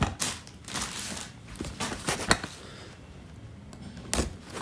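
Hands handling and opening a corrugated cardboard box: irregular taps, scrapes and rustles of cardboard.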